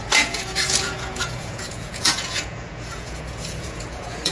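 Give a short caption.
Thin titanium panels of a folding wood stove clinking and rattling as they are slotted together by hand.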